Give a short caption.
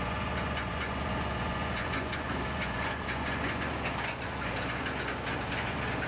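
Diesel locomotive engine idling steadily while the train stands.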